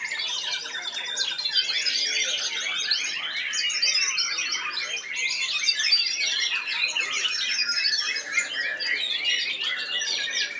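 White-rumped shamas (murai batu) singing at once, a dense, unbroken tangle of rapid whistles, trills and harsh chattering notes.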